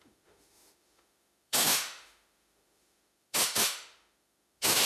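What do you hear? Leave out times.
Pneumatic rivet gun made from a converted welding chipper, run free in short bursts by a foot valve.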